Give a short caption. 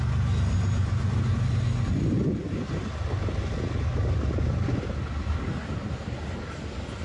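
Freight train passing: the diesel locomotives' engines run with a heavy, steady drone, with a high squeal from the wheels now and then.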